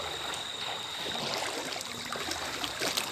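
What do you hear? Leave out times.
Floodwater swishing and splashing around the legs of people wading through it while pushing an inflatable rubber rescue boat.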